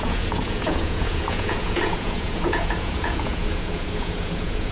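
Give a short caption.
Bread pakoras frying in oil in a nonstick pan, a low sizzle, with scattered light clicks and scrapes of a slotted spoon and fork against the pan as the fried pieces are turned and lifted out.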